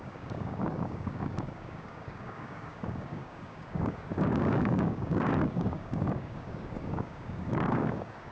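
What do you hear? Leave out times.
Wind buffeting a camcorder microphone outdoors.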